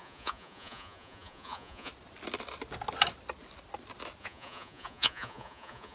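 A person chewing with her mouth closed: faint, irregular crunches and mouth clicks.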